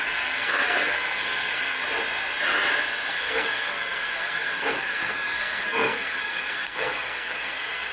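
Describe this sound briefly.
Steam locomotive starting away slowly, its exhaust chuffing in widely spaced beats over a steady hiss of steam. The first two beats are the strongest.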